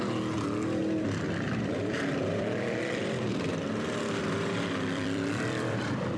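Lifted mud trucks' engines revving hard as they drive through a mud pit, the pitch rising and falling again and again.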